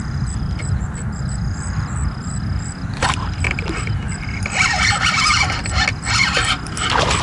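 Spinning fishing reel being cranked, its rapid clicking whir starting about three seconds in and running in stretches as the worm is retrieved, with a low wind rumble on the microphone throughout.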